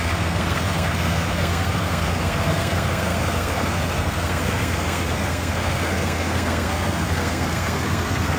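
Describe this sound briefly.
Old tractor engine running steadily, a low hum under a wide wash of mechanical noise.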